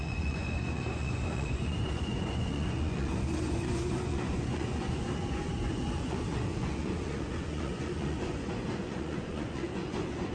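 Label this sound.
subway train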